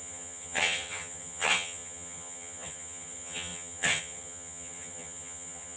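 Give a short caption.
Insects buzz steadily on one high note.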